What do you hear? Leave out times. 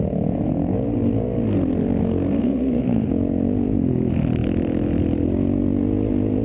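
Motocross dirt bike engine revving hard and shifting through the gears at race pace, its pitch climbing and dropping over and over, heard from a helmet-mounted camera.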